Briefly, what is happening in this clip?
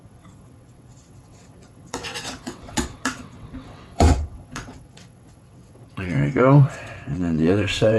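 Wooden model-kit parts being handled and pressed together: scattered clicks, taps and light scrapes of wood on wood in small clusters.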